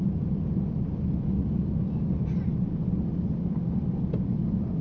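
MAN Schienenbus diesel railbus (No. 302 027, built 1966) standing with its underfloor diesel engine idling steadily: an even, low rumble.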